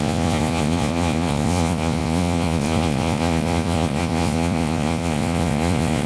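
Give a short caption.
A steady, unchanging low drone from an engine idling.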